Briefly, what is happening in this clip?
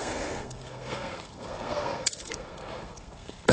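Water sloshing and handling noise as a staked 330 conibear body-grip trap is pulled up out of shallow swamp water.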